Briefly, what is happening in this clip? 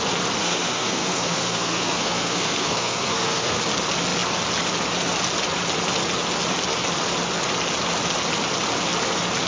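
Steady rainfall, an even unbroken hiss of rain with no thunder, plus a faint steady low tone underneath.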